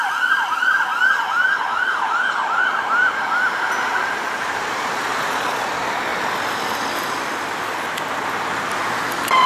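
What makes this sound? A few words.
siren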